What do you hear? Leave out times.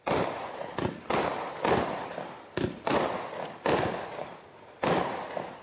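GC1001 Wildcat Holler multi-shot fireworks cake firing a string of shots.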